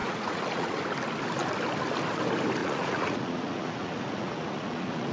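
Small river flowing over stones: a steady rushing of water.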